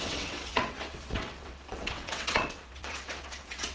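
Someone fetching a fork from a kitchen cutlery drawer: metal cutlery clinking, with a few sharp knocks from the drawer being handled.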